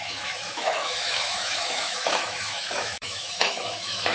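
Onions and tomatoes sizzling in hot oil in an aluminium pressure cooker, with a steel spatula scraping the pan in a few short strokes as the mixture is stirred.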